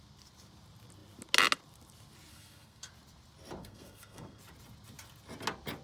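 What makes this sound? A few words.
skid plate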